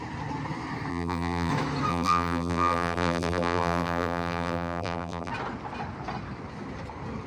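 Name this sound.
truck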